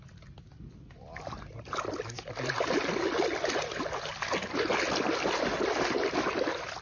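Muddy water splashing and sloshing in a basin as a hand scrubs a mud-caked toy vehicle under the water. It starts about one and a half seconds in and stops just before the end.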